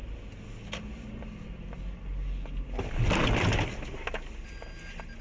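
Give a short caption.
Dashcam audio of a car driving: low engine and road rumble inside the cabin.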